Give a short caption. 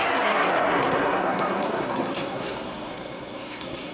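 The tail of a gunshot at an outdoor range.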